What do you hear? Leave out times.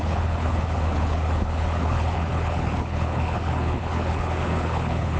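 Boat engine running steadily with a loud low hum.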